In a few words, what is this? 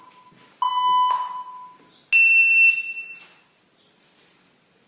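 timer beep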